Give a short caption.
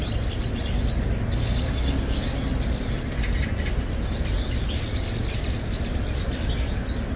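Small birds chirping, many short high chirps in quick clusters throughout, over a steady low background rumble.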